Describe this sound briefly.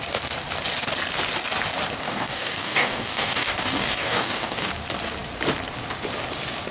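Plastic wrapping on a pack of disposable diapers crinkling and rustling in irregular bursts as the pack is handled and packed.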